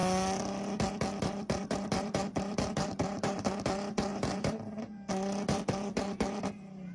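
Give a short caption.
Nissan Silvia engine revving up to its two-step launch limiter and held there.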